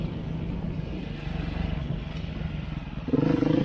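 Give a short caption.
Beta 390 RRS dual-sport bike's single-cylinder four-stroke engine running at low revs off-road.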